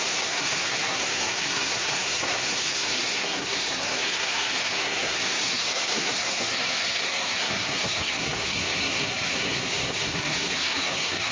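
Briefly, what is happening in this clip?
Passenger train running at speed, heard from an open coach door.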